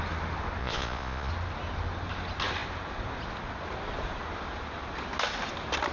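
Sharp clacks of a stunt scooter hitting concrete, the two loudest about five and five and a half seconds in, over a steady low rumble.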